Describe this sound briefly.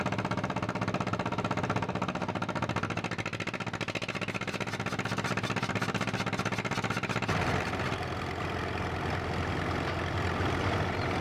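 Vintage Caterpillar crawler tractor diesel engine idling steadily.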